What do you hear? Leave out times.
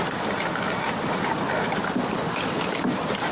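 Dog chewing and tearing at a giant raw steak in a metal bowl. The sound is faint, irregular wet smacks and clicks of its jaws, with a few louder ones scattered through.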